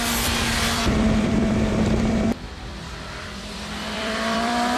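BMW S1000XR's inline-four engine running at steady high revs while riding, louder from about a second in. After an abrupt cut about halfway through it returns quieter, its pitch rising slowly as the revs climb.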